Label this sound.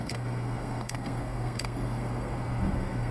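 computer mouse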